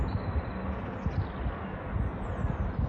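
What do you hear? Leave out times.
Diesel multiple unit train pulling away and coming round a curve, its engine a low steady rumble with a faint hum. Birds chirp and tweet over it with many short high calls.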